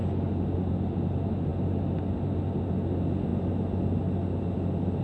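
Cessna 172 Skyhawk's four-cylinder piston engine and propeller droning steadily in flight, heard from inside the cockpit, with a strong low hum.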